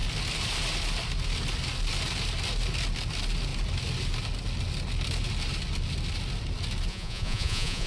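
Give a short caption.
Wind-driven snow pellets (graupel) pattering steadily on a surface, over a heavy low wind rumble.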